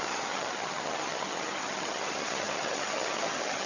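Shallow mountain creek running fast over a rocky bed, a steady, unbroken wash of water noise.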